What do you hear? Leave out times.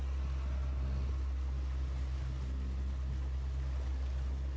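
A boat engine running steadily, a low even drone with a hiss over it.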